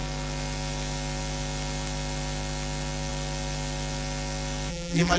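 Steady electrical mains hum: a constant low buzz with a stack of evenly spaced tones above it. A man's voice starts again near the end.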